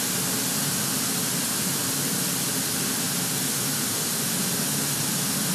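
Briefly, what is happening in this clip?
Compressed-air gravity-feed spray gun firing one continuous, unobstructed jet of atomised spray.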